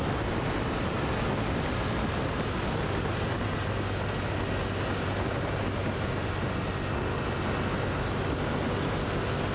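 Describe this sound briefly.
Motorcycle engine running at a steady cruise, with wind noise rushing over the microphone.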